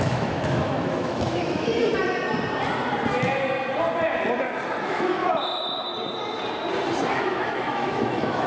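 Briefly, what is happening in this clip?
A handball bouncing on the hard floor of an echoing sports hall, over a steady mix of children's voices and shouts.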